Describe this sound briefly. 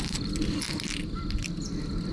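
Insects trilling steadily at one high pitch, with a few scattered sharp clicks and knocks.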